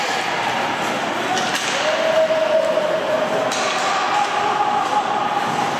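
Ice hockey play in a rink: a steady wash of noise broken by a few sharp clacks of stick and puck, with voices echoing in the arena.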